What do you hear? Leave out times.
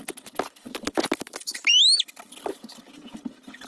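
A young child making high-pitched, wavering squeaky vocal sounds.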